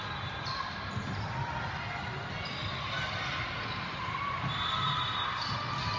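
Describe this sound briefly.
Sports-hall din from a volleyball tournament, echoing in a large gym: sneakers squeak on the court floor, balls thud, and crowd chatter runs underneath.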